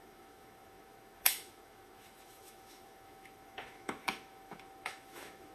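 Sharp plastic clicks and taps from a handheld rechargeable LED work light being switched and handled: one loud click about a second in, then a quick run of smaller clicks and taps a couple of seconds later as it is fixed onto a stainless steel appliance door.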